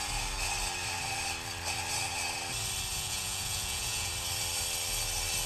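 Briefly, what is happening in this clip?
Two-stroke chainsaw engine running at high revs and driving twin diamond blades that grind a groove into concrete. The engine pitch sags and recovers as the blades bite, and the sound jumps abruptly several times.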